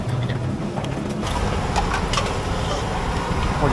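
Street traffic noise: a steady low rumble of passing vehicles, with a few faint clicks.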